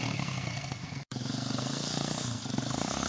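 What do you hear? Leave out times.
A 2009 Yamaha Raptor 700 ATV's single-cylinder four-stroke engine runs and revs up and down.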